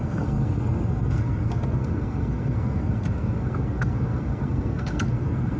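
Scattered light clicks and taps of an AC gauge hose's quick coupler being worked onto the high-side service port, the sharpest click about four seconds in, over a steady low background noise.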